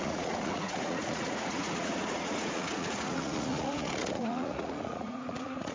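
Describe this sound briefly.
Two drag cars, the turbocharged VW Golf II and a Honda Civic, launching and accelerating hard down the strip, engine pitch rising again and again through the gears.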